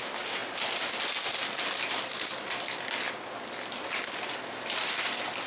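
Clear plastic bag crinkling as it is handled and turned over in the hands: a continuous run of small crackles with a brief lull a little past the middle.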